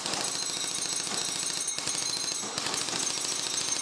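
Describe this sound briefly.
JG T3-SASF electric airsoft gun (AEG) firing long strings on full auto from a 9.6-volt battery: the gearbox cycles in a rapid, even chatter.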